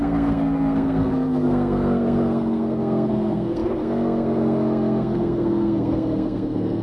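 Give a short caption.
Aprilia Tuono V4 R's 1000 cc V4 engine through an Arrow GP race exhaust, ridden hard.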